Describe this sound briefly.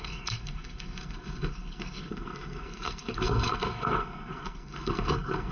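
Rolling pizza cutter wheel cutting through a thin-crust baked pizza on baking parchment in several separate strokes: crunching of the crust and crinkling of the paper.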